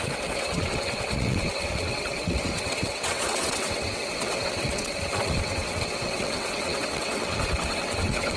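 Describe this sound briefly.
Homemade electric soil sieve running steadily, its electric motor driving the shaking screen by belt and pulley as compost is sifted through it. Now and then a shovel scrapes and knocks as a load of soil is thrown onto the screen.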